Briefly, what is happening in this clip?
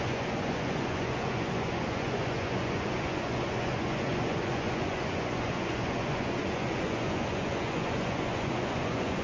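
River rapids rushing steadily over rocks, a constant even wash of white water.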